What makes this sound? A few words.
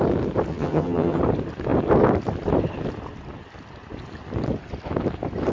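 wind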